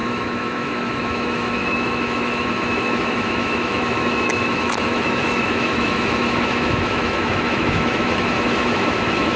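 Dayton 4C854 56-inch heavy-duty commercial ceiling fan running steadily: a motor hum with several steady whining tones over the rush of air. Two sharp clicks about half a second apart come around the middle.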